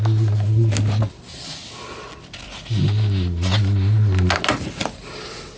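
A low voice humming two long, droning notes, each about a second and a half, with a pause between them. Between the notes come paper rustles and clicks as spiral-bound sketchbook pages are turned.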